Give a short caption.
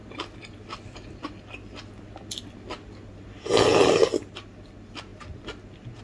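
A person chewing food, with many small crunches and mouth clicks and a few louder bursts.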